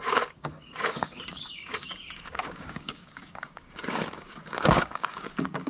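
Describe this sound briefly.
Heavy power-station cables and plugs being handled and pushed into the side ports of two EcoFlow Delta Pro units: scattered clicks, knocks and rustles.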